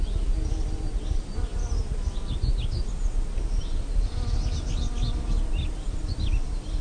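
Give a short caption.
Outdoor ambience: small birds chirping in scattered bursts of short, quick notes, over a steady low wind rumble on the microphone.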